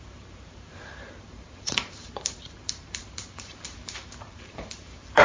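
Makeup items clicking and tapping as they are picked up and handled, a quick run of light clicks about three to four a second, then one loud knock near the end.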